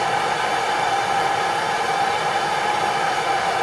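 Steady hissing rush of a propane torch flame heating a copper aeolipile together with the steam jetting from its nozzles as it spins, driving a pair of RC helicopter rotors; the sound holds even throughout, with a faint steady tone running through it.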